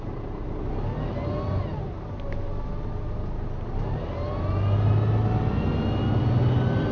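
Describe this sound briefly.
Transbus Enviro500 bus's Cummins ISMe straight-six diesel and Voith DIWA864.3E automatic gearbox, heard from inside the passenger cabin.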